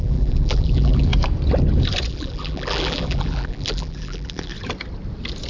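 Wind rumbling on the microphone aboard a small outrigger boat, heaviest in the first half, with scattered small clicks and taps as a fish is unhooked from a metal jig and its hooks.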